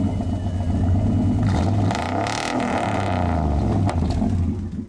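A car engine running just after being started, with a brief rise in revs about two to three seconds in; the sound cuts off suddenly near the end.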